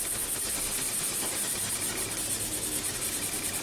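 A highlighter marker scribbled back and forth on paper in quick, even strokes, its felt tip rubbing across the sheet as hair is colored in.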